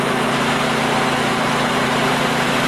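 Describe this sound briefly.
Emergency vehicle engines running steadily at idle.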